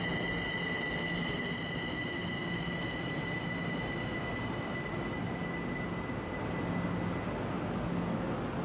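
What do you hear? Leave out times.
Kaohsiung MRT Red Line electric train pulling in alongside the platform and slowing to a stop.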